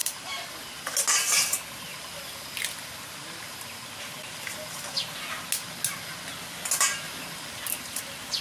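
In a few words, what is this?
egg cracking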